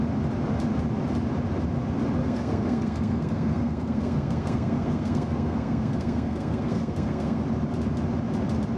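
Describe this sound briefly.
DB Class 425 electric multiple unit running at steady speed, heard from the driver's cab: an even rolling noise with a steady hum and faint frequent clicks.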